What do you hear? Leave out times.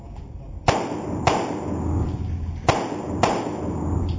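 Gen4 Glock 21 .45 ACP pistol firing at an indoor range.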